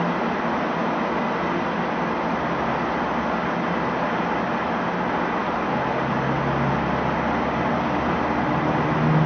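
Steady static hiss from a switched-on EVP ghost-box device, with a low hum coming in and growing louder near the end.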